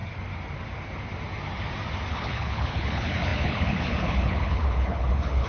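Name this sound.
rumble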